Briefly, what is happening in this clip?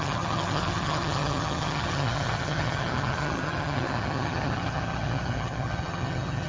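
Farmall 706 tractor engine running steadily at low speed as the tractor drives slowly.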